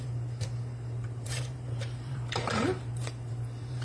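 Cardstock being handled: paper rustling and a few light taps as a card layer is pressed down and the card is picked up, over a steady low hum. A brief wordless vocal sound comes about two and a half seconds in.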